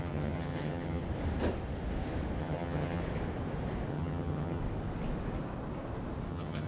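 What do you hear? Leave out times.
Steady rumble of road traffic passing close by, with a few sharp clinks of kitchen utensils.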